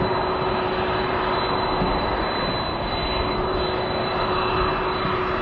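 Jet airliner engines running, a steady rushing noise with a thin high whine and a lower steady hum held through it.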